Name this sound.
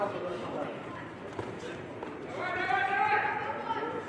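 shouting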